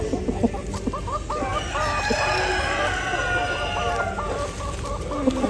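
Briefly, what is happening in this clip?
Ayam Cemani chickens clucking.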